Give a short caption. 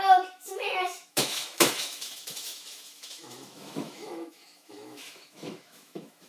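Children playing at a small table.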